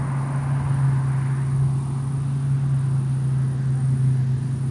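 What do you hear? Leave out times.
A New Holland combine harvester running as it cuts wheat: a steady low engine drone under the rushing of the threshing machinery.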